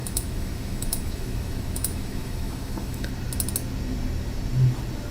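Computer mouse buttons clicking: a few faint single clicks about a second apart, then a quick double-click. A soft low thump comes near the end.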